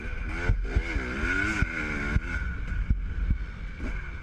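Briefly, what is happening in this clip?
Dirt bike engine heard close up from a camera on the bike, revving up and falling back again and again as the rider works the throttle up a rough trail, with sharp knocks and rattles from the bike over the bumps.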